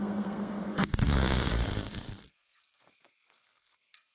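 MIG welder arc buzzing and crackling while welding an 18-gauge steel repair patch into car body sheet metal. It gets louder and harsher a little over half a second in, then cuts off abruptly near the middle, leaving only a few faint ticks.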